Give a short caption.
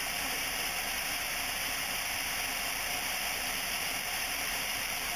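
Light aircraft's piston engine and propeller droning steadily with heavy airflow rush, at reduced power on a long final approach.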